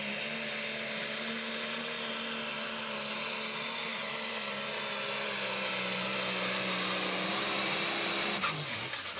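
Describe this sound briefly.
Super/Pro Stock pulling tractor's turbocharged diesel engine at full throttle hauling a weight-transfer sled.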